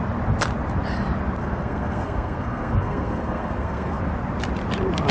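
A steady low background drone with a faint hum, broken by a few sharp clicks: one about half a second in and a small cluster near the end.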